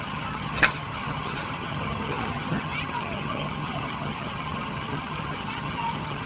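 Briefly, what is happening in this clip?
Indistinct voices over steady vehicle noise.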